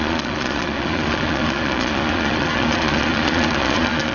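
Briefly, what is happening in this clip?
Steady running of the Plasser & Theurer APT 1500 RA rail welding machine's engine and power unit while its flash-butt welding head flashes the rail ends at the joint, spraying sparks.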